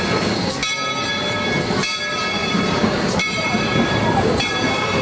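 Steam train at a station hissing steam, with a gush of steam about every second and a quarter over a cluster of high, steady ringing tones.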